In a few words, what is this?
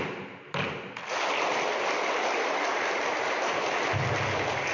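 gavel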